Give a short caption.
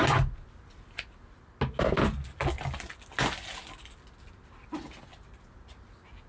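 Plastic shrink wrap on a sealed trading-card box being cut and torn off.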